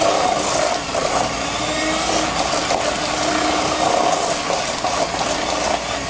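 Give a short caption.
Electric hand mixer running steadily, its two wire beaters whisking an egg into creamed butter and sugar in a stainless steel bowl, with the beaters rattling against the steel. The motor's pitch dips slightly now and then as the batter loads it.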